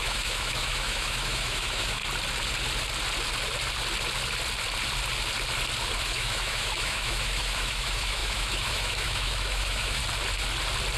rudolstadt, anger, fountain
At the square in front of the historical Schiller theatre.
The sound of a fountain. In the background traffic and a train passing by.
soundmap d - topographic field recordings and social ambiences
Rudolstadt, Germany, 6 October 2011